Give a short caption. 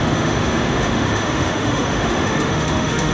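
Bruckner gas-heated stenter frame running: a steady mechanical drone of its fans and drives with several held tones, and a faint, quick, irregular ticking over the top.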